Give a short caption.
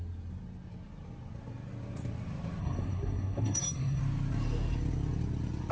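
A motor vehicle's engine running with a low rumble, growing louder.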